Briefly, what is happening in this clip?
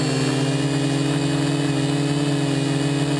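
DJI F450 quadcopter's DJI 2212/920kv brushless motors and 10x4.5-inch props humming steadily in flight, heard from a camera on the frame right beside the spinning props.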